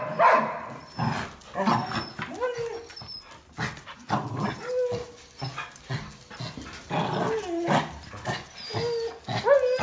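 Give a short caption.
Dogs playing tug-of-war with a towel.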